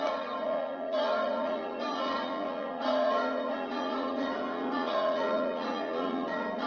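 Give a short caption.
Church bells ringing a peal.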